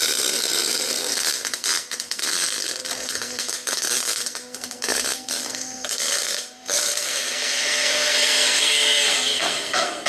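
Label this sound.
power tool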